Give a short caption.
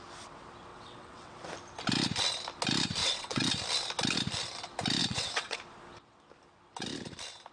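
Chainsaw being pull-started: a run of short rasping cord pulls, a brief pause, a few more pulls.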